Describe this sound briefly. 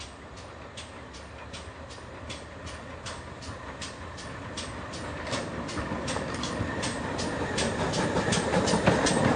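Steam locomotive 9466, a GWR 94xx pannier tank, working hard with a passenger train.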